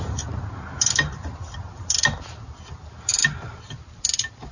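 A 13 mm flex-head ratcheting gear wrench clicking in four short bursts, about one a second, as its ratchet swings back between strokes loosening a fan-shield bolt.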